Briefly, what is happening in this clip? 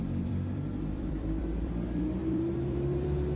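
Wright Cadet single-deck bus heard from inside the saloon, its diesel engine pulling under load up a hill.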